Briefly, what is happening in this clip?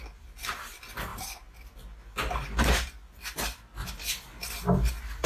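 Handling sounds of ice cream cones being dipped into a jar of chocolate sauce: scattered small clicks and rustles.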